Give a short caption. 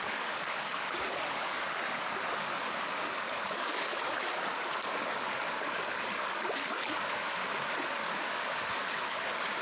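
Shallow stream running over rocks: a steady rush of water.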